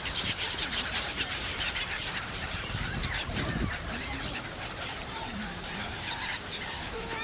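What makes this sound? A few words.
gull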